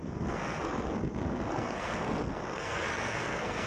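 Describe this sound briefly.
Wind buffeting the microphone of an arm-held action camera during a tandem parachute descent under an open canopy.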